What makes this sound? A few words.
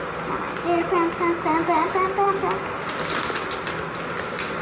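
humming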